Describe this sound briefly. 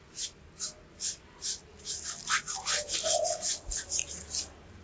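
Fingers scrubbing a shampoo-lathered scalp, giving irregular crackling and squishing of the foam.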